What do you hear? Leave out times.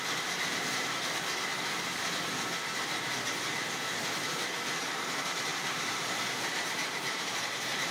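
Borewell service truck's machinery running steadily and loudly, with a faint high whine over the noise.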